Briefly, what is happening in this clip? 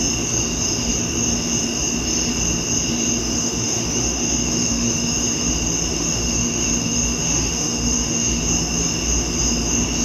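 Crickets chirping in a steady, fast pulsing trill.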